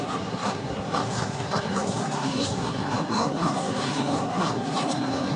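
Knife blade shaving thin curls off a stick of split kindling, making a feather stick: a run of faint, short scraping strokes, about two a second.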